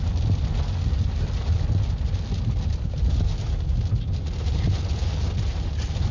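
Rain pelting a moving car's windshield and body, over a steady low rumble of road and engine, heard from inside the cabin.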